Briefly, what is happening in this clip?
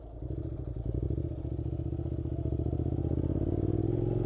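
Honda NC700's parallel-twin engine running as the motorcycle climbs a rough dirt road, its pitch rising and falling with the throttle.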